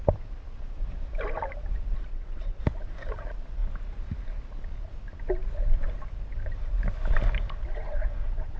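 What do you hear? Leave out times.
Muffled underwater sound picked up by a submerged camera: a low water rumble with scattered clicks, knocks and gurgling.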